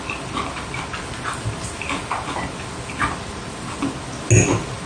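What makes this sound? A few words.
fork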